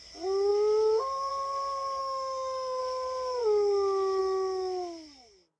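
A wolf's single long howl, held steady in pitch with a sudden step up about a second in and a step down partway through, then sliding down and fading out.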